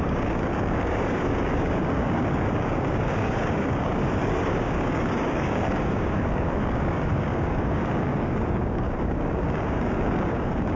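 Steady rumble of a vehicle driving along an unpaved forest road, with tyre and wind noise and no breaks.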